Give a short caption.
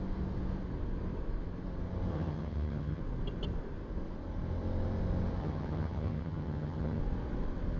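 Honda motorcycle engine running at a steady cruise, with rushing wind on the helmet microphone and tyre hiss on a wet road.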